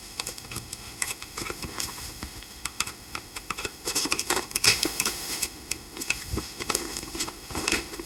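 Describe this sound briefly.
Scattered, irregular small plastic clicks and taps from a Logitech M570 trackball's plastic shell and circuit board being handled and pressed into place.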